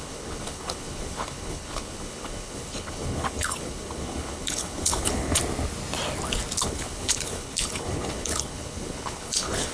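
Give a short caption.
Close-up eating sounds of udon noodles: wet chewing and small mouth and chopstick clicks.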